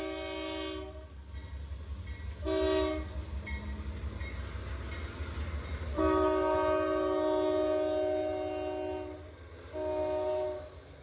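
Norfolk Southern diesel freight locomotives passing close by, the lead unit's air horn sounding a chord of several notes in separate blasts: one ending about a second in, a short blast about three seconds in, a long one from about six to nine seconds, and another short one near the end. A deep rumble of the diesel engines and wheels runs under the horn.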